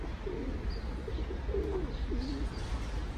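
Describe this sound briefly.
Birds chirping over and over.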